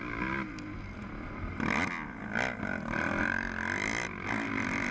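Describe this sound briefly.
Onboard sound of a 450cc racing quad's single-cylinder four-stroke engine revving up and down again and again as it is ridden hard around a motocross track, with wind rushing over the camera and scattered knocks from the bumps.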